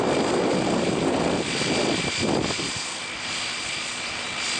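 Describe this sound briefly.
Tazer 800 radio-controlled helicopter hovering just above the ground.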